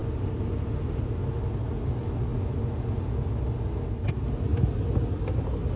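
Automatic car wash running, heard from inside the car's cabin while foam and water wash over the windshield: a steady low rumble with a few faint ticks in the second half.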